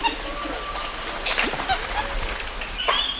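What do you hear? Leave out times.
Tropical rainforest ambience: a steady high insect drone with several birds whistling and calling, and a few sharp clicks.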